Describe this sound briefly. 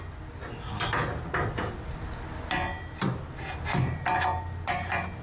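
A hammer striking metal again and again, irregular ringing taps with some quick runs, to drive a stuck bolt out of a car's rear suspension.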